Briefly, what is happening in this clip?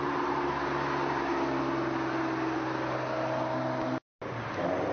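Several performance cars driving past and pulling away one after another, engines revving with pitch rising and holding, in short clips joined by abrupt cuts.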